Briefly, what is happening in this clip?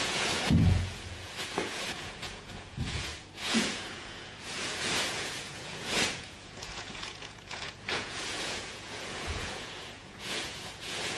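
Crinkling and rustling of plastic wrapping and packaging as flat-packed chair parts are unwrapped and handled, with scattered clicks and knocks.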